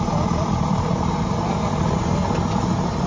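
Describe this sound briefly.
Steady street noise: vehicle traffic running with indistinct voices mixed in.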